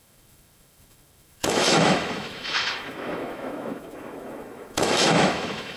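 Two shots from an ArmaLite SPR Mod 1 AR-15 rifle in 5.56 mm, about three seconds apart. Each is a sharp crack followed by a rolling echo that dies away over a second or two.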